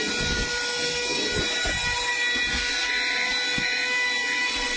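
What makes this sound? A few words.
car vacuum cleaner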